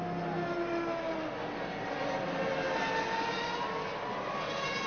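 Formula One cars' V10 engines running past, several engine notes heard at once, their pitch gliding up and down. The sound swells about three seconds in and again near the end.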